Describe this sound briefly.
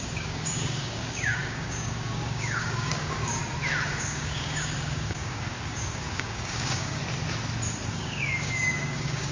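Forest ambience.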